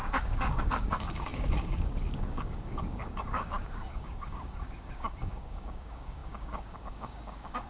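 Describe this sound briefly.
A flock of domestic ducks and geese calling, short quacks over and over mixed with honks.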